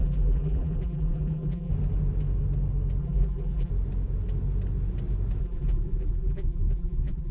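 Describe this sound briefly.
Cabin sound of a 1990 BMW E30 M3's four-cylinder engine cruising steadily.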